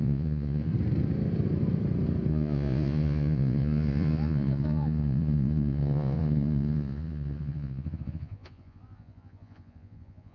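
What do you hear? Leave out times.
A motorcycle engine running on the track.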